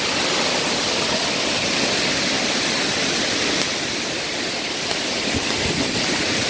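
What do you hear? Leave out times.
Tall waterfall pouring into a rocky pool close by, a steady, even rush of falling water with runoff splashing over the rocks.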